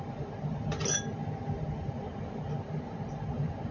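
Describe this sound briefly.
Gas stove control knob being turned.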